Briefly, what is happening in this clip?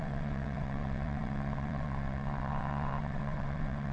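Engine and propeller of a PS-28 Cruiser light sport aircraft, a Rotax 912 four-cylinder boxer, heard from inside the cockpit as a steady drone at constant power.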